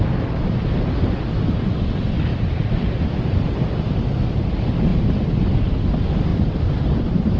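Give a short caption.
Steady wind buffeting the microphone, with ocean surf washing underneath.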